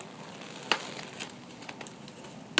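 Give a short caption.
Kittens scrabbling and wrestling in a cardboard box: faint rustling and scratching on the cardboard, with four sharp taps spread through.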